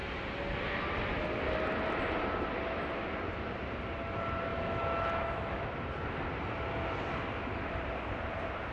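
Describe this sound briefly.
Boeing 777 freighter's twin GE90 turbofan engines running at high power as the jet rolls down the runway.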